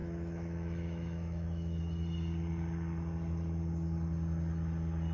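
Steady low mechanical hum, slowly getting louder, with faint insect chirping over it.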